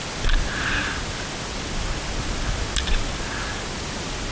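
Two sharp clicks from an underwater camera rig on a fishing line, heard through the camera's housing, the first about half a second in and the second about three seconds in, over a faint hiss of water.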